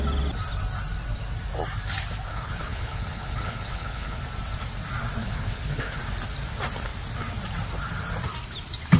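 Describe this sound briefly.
Steady high-pitched insect chorus, like crickets or cicadas.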